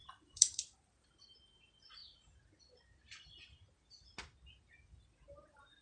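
Young chickens pecking scattered grain off hard ground: sparse sharp beak taps, the loudest a double tap about half a second in and a single tap about four seconds in, with faint short cheeps between.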